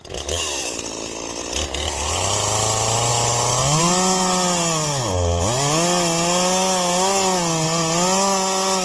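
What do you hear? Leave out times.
Poulan Pro 5020 two-stroke chainsaw cutting through a pine log.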